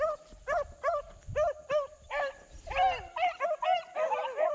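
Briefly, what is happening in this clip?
Several dogs baying on a rabbit's scent trail.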